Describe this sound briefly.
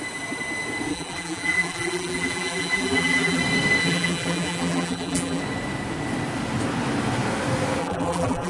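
ÖBB Talent electric multiple unit running along a station platform, its wheels squealing with steady high tones and a gliding motor whine over the rumble.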